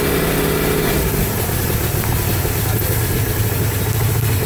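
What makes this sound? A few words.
outboard motor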